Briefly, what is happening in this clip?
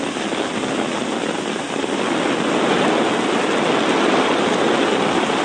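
Heavy rain pouring down steadily on a flooded city street, a dense, even hiss of downpour and running water.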